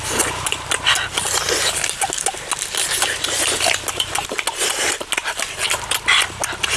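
Close-up eating sounds of roast chicken being chewed and torn with the teeth: a quick, irregular run of wet smacks and clicks, over a low steady hum.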